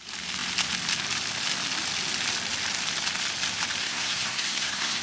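Splash-pad fountain jets spraying water up and splattering onto wet concrete, a steady hiss that starts abruptly a moment in.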